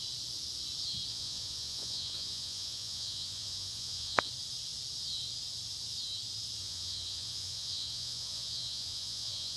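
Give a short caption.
Evening chorus of crickets: a steady high-pitched trilling with a faint pulsing rhythm, over a low hum.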